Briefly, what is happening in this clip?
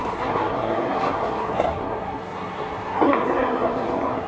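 Steady hiss and rumble of ice hockey play, with skates on the ice.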